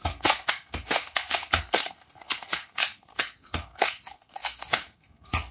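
Nerf AccuStrike Falconfire blaster being worked by hand: a fast, uneven run of sharp plastic clicks from its mechanism, about four or five a second, with a couple of brief pauses.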